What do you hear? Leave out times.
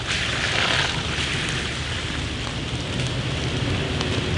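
Steady rain hiss with the low rumble of a 4x4 SUV's engine as it rolls slowly along a wet dirt trail.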